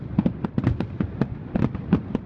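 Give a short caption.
Aerial fireworks display.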